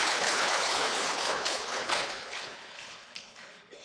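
Audience of children clapping, fading away over the last couple of seconds.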